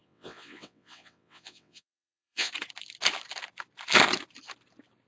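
Foil wrapper of a baseball card pack being torn open and crinkled by hand: faint rustling at first, then a run of louder crinkling from about halfway through.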